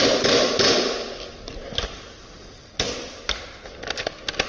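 Gas blowback airsoft guns firing: three sharp, loud shots in quick succession at the start, then scattered single shots and a quick run of fainter cracks near the end.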